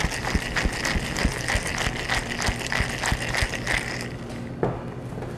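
A big cocktail shaker being shaken hard with a Grasshopper cocktail mix inside. It rattles in an even rhythm of about three strokes a second and stops about four seconds in, followed a moment later by a single knock.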